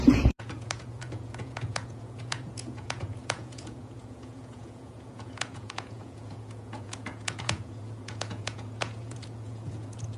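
A brief loud noise that cuts off abruptly under half a second in, then sparse, irregular light clicks over a low steady hum as a cat picks at the rim of a wicker cat bed with its teeth and paws.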